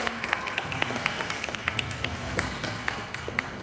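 A small group of people clapping after a speech, with faint voices mixed in.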